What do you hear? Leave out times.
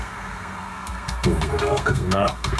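A bristle paintbrush dabbing on watercolour paper in light, irregular taps.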